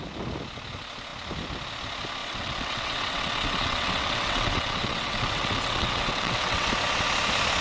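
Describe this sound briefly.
Heil Multitask SL split garbage truck running its hydraulic packer with the Autocar ACX engine held at raised revs.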